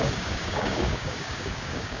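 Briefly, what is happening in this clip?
Strong storm wind gusting through the trees and buffeting the microphone, with leaves thrashing.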